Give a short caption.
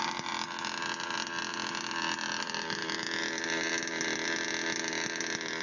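Small 30.5 cc two-stroke engine of an HPI Baja 5T large-scale RC buggy revving in four or five short blips.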